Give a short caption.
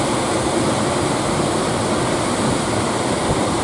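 Rough sea surf washing and breaking steadily, with a motorised wooden outrigger fishing boat's engine running under it and wind buffeting the microphone.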